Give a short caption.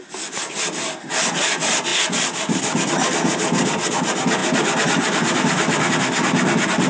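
A Scotch-Brite abrasive pad, wet with diluted CLR, scrubbed back and forth against a painted steel body panel in quick, even strokes, scouring off surface rust.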